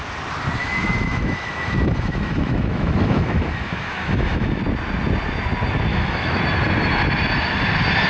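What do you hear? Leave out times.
Boeing 747 freighter's four jet engines on landing approach.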